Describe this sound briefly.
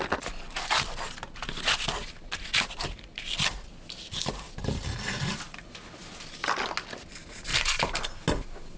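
Henckels chef's knife chopping onion on a wooden cutting board.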